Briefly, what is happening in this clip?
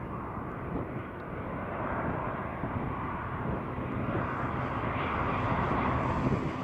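Jet airliner passing by.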